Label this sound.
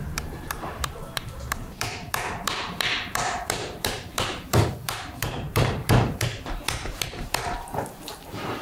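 chopping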